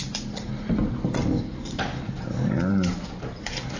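Small knife cutting and fingers tearing at the plastic shrink-band safety seal on a hot sauce bottle's neck: a scatter of sharp clicks, snaps and crinkles from the plastic as the band is worked loose.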